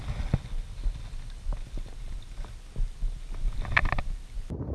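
Water sloshing and rumbling around a float tube, broken by scattered light knocks and a short cluster of clicks about three and a half seconds in, as a small perch is handled in a landing net.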